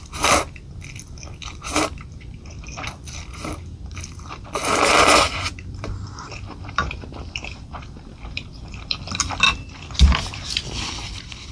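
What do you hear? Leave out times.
Close-miked eating of noodles in spicy soup.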